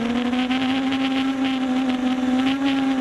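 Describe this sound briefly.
Brushless motors of a 250-size FPV quadcopter droning at a steady pitch.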